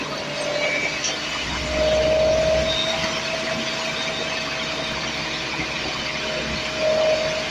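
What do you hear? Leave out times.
Cabin noise of a Scania L94UB single-deck bus on the move: its nine-litre diesel engine and road noise running steadily.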